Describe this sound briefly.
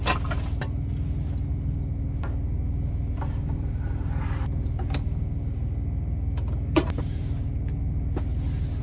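Steady low engine rumble of an idling semi-truck heard from inside the sleeper cab, with a few light clicks and knocks as things are handled.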